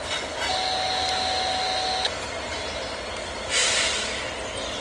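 Train passing with a steady low rumble. About a second in, a steady high-pitched squeal is held for about a second and a half and cuts off sharply with a click. A short burst of hissing follows near the end.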